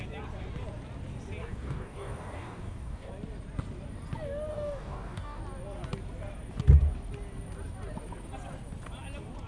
Clement Clarke Moore Park, Elmhurst, Queens, NY, USA - Clement Clarke Moore Park
Overcast day at the park. A good amount of physical and social activity by park goers. I was recording at a central bench at 120 degree angle pointing toward the basketball courts. The bench mid way through gets hit with volley ball and thus the low bass hit. Using a zoom H4n.
13 July 2013